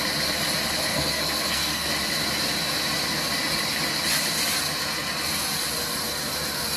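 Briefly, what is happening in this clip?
Sawmill band saw running and cutting lengthwise through a long wooden slab as it is pushed through by hand: a steady, loud machine noise with a strong high hiss.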